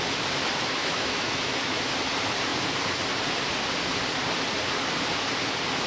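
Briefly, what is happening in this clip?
Steady rush of flowing river water, an even, unbroken hiss of moving water.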